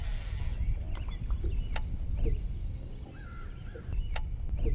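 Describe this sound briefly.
Birds calling and chirping throughout, short curving calls repeated many times, over a steady low rumble, with a few sharp clicks scattered through.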